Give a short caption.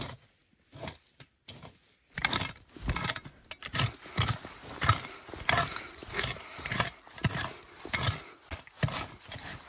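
Tent pegs being knocked into the forest floor with a small hand tool: rustling of dry leaves and tent fabric with a few sharp knocks.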